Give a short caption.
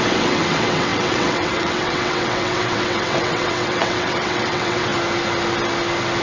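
Woodturning lathe running steadily with a cloth buffing mop on its spindle, a wooden platter held against it to buff with white compound: a steady hum and whirr.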